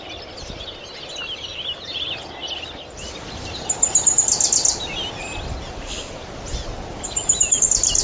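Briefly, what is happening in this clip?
Outdoor ambience of many birds chirping over a steady background hum of open-air noise.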